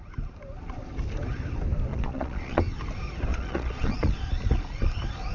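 Wind and water rumble on the microphone, with scattered knocks from the kayak and rod. From about halfway in comes a high, wavering whine: the fishing reel's drag screaming as a hooked Spanish mackerel strips line.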